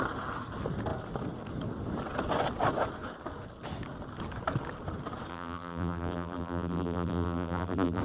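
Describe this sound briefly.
Mountain bike riding fast down a dirt singletrack: tyres rumbling over dirt and stones.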